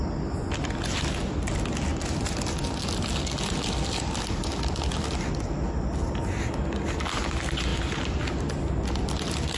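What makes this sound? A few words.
plastic packet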